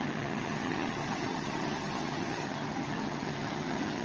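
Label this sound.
river rapids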